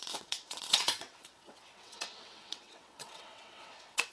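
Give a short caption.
Plastic toy packaging being handled: short rustles and clicks in scattered bursts.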